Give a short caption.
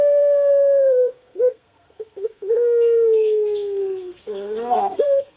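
Barbary dove (puter pelung, Streptopelia risoria) cooing over and over.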